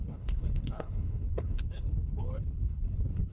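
Wind buffeting the microphone in a loud, uneven low rumble, with snatches of men talking and a few sharp clicks.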